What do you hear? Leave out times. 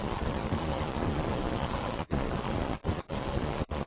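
Wind rushing over the microphone at the open window of a moving Tobu 5700 series electric train, over the train's running noise. The sound cuts out briefly again and again.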